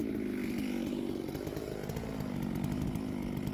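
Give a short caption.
Large two-stroke chainsaw held at full throttle in a cut through a big log.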